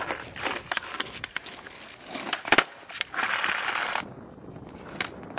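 Skateboard wheels rolling on asphalt, with sharp clacks of the board hitting the ground; the loudest clack comes about two and a half seconds in, and several more follow near the end.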